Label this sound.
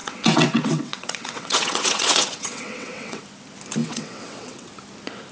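plastic packaging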